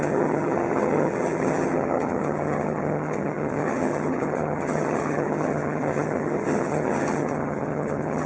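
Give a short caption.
Orion V diesel city bus heard from inside the cabin while under way: the engine and drivetrain run steadily over road noise.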